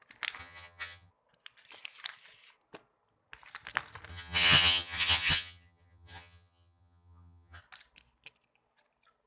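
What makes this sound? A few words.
snack wrapper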